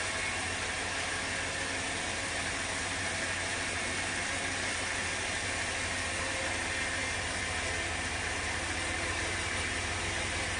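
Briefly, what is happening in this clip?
Band sawmill running, its blade sawing a large teak log on the moving carriage: a steady mechanical drone.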